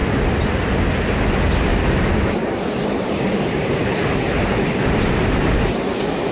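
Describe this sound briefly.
Steady city street noise, mostly a low traffic rumble.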